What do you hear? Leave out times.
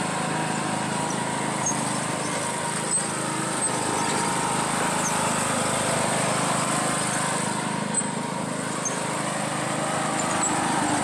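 John Deere riding lawn mower engine running steadily while it tows a rider on a board over dirt and grass, with a few sharp clicks now and then.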